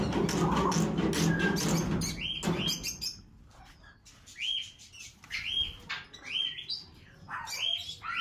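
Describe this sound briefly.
Small parrots in an aviary calling over and over with short, harsh chirps and squawks, many of them falling in pitch.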